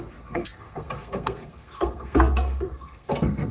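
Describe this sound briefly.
Hand screwdriver turning screws into a CNC router's metal frame brackets during assembly: faint, irregular clicks and small scrapes.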